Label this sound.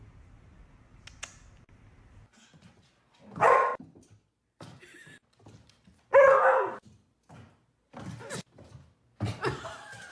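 dog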